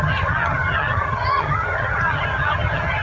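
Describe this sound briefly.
A flock of geese honking: many short calls overlapping without a break, over a low steady rumble.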